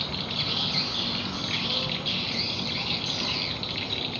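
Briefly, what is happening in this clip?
Steady insect chorus: an unbroken high-pitched trill with dense, rapid chirping below it, running on without a break.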